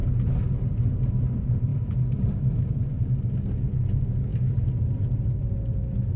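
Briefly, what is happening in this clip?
Steady low rumble of a car driving, with no change in level throughout.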